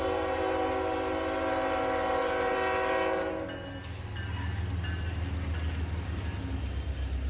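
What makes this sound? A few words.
freight train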